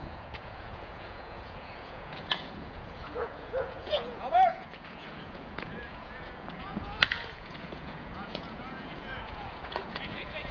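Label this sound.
voices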